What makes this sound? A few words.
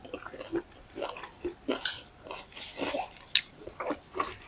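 chewing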